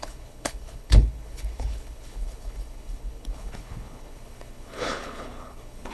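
Trading cards being handled and set down on a tabletop: a few light clicks and taps, with one louder thump a little over half a second in. A brief rush of noise about four and a half seconds in.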